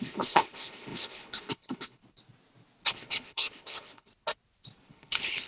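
Pens and crayons drawing on paper, worked with both hands at once: quick, irregular scratchy strokes in two runs, with a short pause around the middle.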